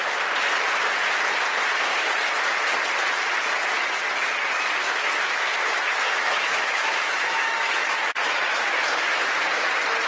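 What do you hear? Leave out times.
Audience applauding steadily, a dense, even clapping from a large crowd.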